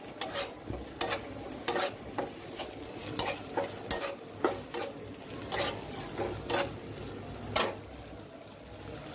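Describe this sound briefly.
A spatula scraping and knocking against a metal karahi as fried onions and ginger-garlic paste are stirred, with the oil sizzling steadily underneath.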